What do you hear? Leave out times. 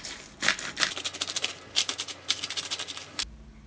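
A hand salt grinder being twisted.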